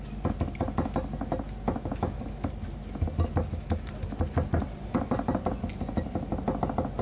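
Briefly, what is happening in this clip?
Hands working oil and salt into raw beef steaks on a ceramic plate: a run of small taps and clicks of meat and plate.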